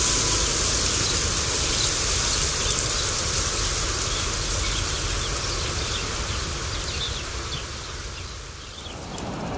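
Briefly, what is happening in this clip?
Steady outdoor ambience: an even, high hiss with no distinct events.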